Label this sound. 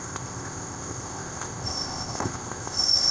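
water pouring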